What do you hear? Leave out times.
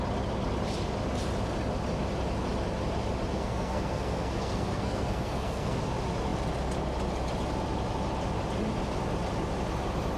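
Steady drone of heavy diesel machinery: a dump truck's engine running, with an asphalt milling machine working close by. Low and even throughout, with no break.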